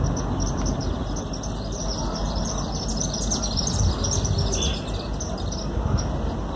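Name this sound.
animal chirping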